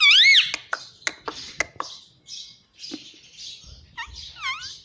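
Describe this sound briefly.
Indian ringneck parakeet calling.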